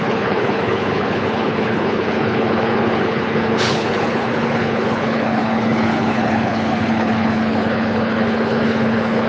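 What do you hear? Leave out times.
Heavy truck diesel engine running at a steady, unchanging pitch.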